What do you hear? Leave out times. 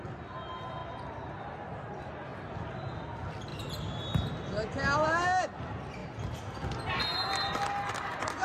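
Indoor volleyball rally.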